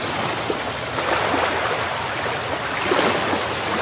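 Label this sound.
ocean waves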